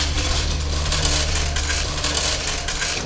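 A steady low mechanical hum, with one sharp knock right at the start.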